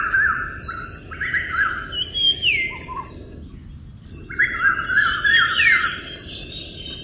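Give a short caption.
Several songbirds singing.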